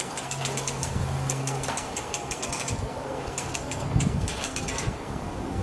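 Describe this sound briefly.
A ratchet clicking rapidly and steadily as the tilt-up tower of a homemade wind turbine is raised, with a few dull knocks along the way.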